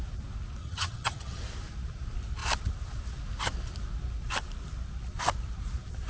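A pocket knife blade scraping and paring soil off the base of a freshly picked cep (king bolete) stem, in short crisp strokes about once a second.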